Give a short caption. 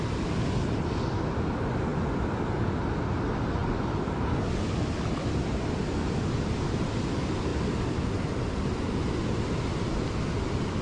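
Steady rush of river water spilling over a low concrete weir into whitewater.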